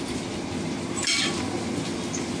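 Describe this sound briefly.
Palette knife scraping and clicking lightly against the side of a sponge cake and a plastic cake turntable as the cake is scored into layers.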